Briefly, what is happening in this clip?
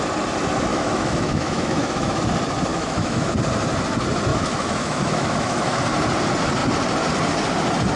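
Mitsubishi Fuso Fighter medium-duty truck's diesel engine running as the truck drives slowly past at low speed, growing a little louder as it comes closer.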